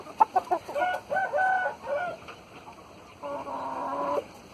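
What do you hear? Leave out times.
Backyard roosters, Thai gamefowl, crowing.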